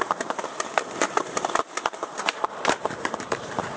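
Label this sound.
skateboard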